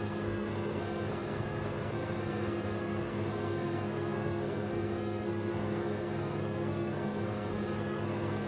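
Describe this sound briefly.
Spindle moulder with a power feeder running steadily while moulding a long board into tongue-and-groove or shiplap.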